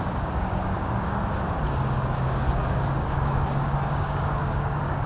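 Steady outdoor background noise with a low hum that drops slightly in pitch about one and a half seconds in.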